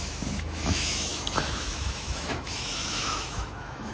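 A Scotch-Brite abrasive pad scrubbing a painted car body panel in slow back-and-forth strokes, about one a second, scuffing the old paint to key it before respraying.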